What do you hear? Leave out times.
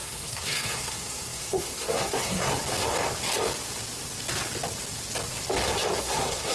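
Metal tongs scraping and clicking against the wire basket of a Proctor Silex deep fryer as crinkle-cut fries are lifted out and dropped onto a paper-towel-lined tray. The scrapes and clicks come in short clusters.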